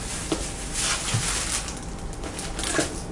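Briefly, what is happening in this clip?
Plastic bags crinkling and rustling as groceries are taken out of a shopping bag and set on a counter.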